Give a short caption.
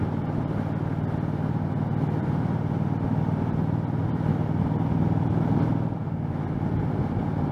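A 2013 Triumph America's 865 cc parallel-twin engine running at steady road speed, mixed with wind noise on a helmet-mounted microphone.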